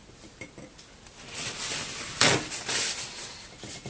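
Handling noises at a work table: a short rustle, then a sharp clink or knock about two and a half seconds in, followed by more rustling.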